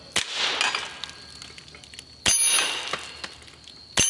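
Two pistol shots about two seconds apart, each followed at once by the ringing of a struck steel target.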